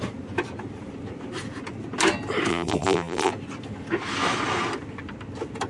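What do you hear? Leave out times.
Plastic housing panels of a Saeco Pico Baristo coffee machine being worked loose and lifted off by hand: scattered clicks and knocks of plastic.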